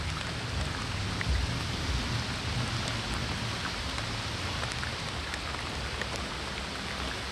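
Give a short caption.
Steady rain falling, with many separate raindrop ticks landing close by on lotus leaves.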